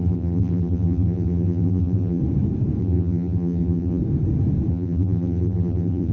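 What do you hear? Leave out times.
Boeing 777 cabin noise in the climb after takeoff: the steady, heavy low roar of the twin jet engines and the air rushing past the fuselage, with a faint constant whine above it.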